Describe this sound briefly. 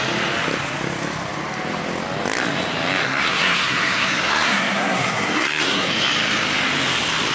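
Enduro dirt bike engines, more than one, revving hard, their pitch repeatedly rising and falling as the bikes are ridden through the bends.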